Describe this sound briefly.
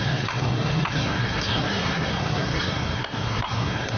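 Sharp knocks of a blade chopping the feet and heads off rats on a hard surface.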